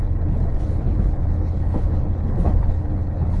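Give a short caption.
Running sound of a KiHa 48 500-series diesel railcar at speed: a steady diesel engine drone over the low rumble of wheels on rail, with frequent light clicks and knocks from the running gear.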